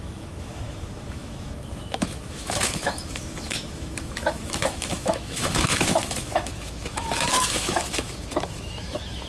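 Chickens beating their wings in a scuffle in a pen. Starting about two seconds in there are repeated flurries of flapping and scratching, loudest past the middle, with a short call near the end.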